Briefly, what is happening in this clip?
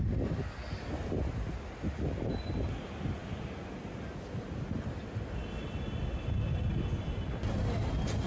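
Street ambience.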